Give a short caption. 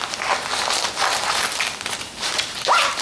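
Nylon zipper on a fabric travel neck pouch being worked, with soft fabric rustling as a passport is pushed into the side pocket.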